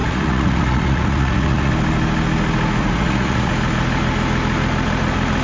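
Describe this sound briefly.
Diesel engine of a six-wheel dump truck running.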